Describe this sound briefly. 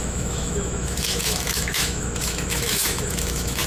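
Foil wrappers of trading card packs being torn open and crinkled, in scattered bursts of short crackling sounds, with cards being handled in between.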